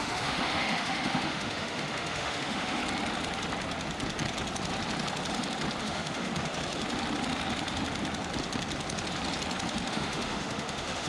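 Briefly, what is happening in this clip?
Lego 7730 12-volt electric train running on its track: the locomotive's electric motor and the wheels of the loco and wagons rolling on plastic rails, a steady mechanical running noise.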